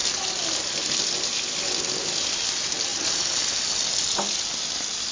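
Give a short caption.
Kitchen tap running steadily into a stainless steel sink.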